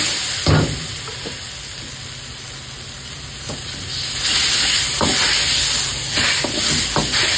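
Steel ladle stirring and scraping masala in a hot black iron wok, the sizzle of frying under it, with a sharp clank of ladle on wok about a second in and two lighter knocks later. The sizzle swells to a loud hiss about halfway through as liquid in the sauce hits the hot wok.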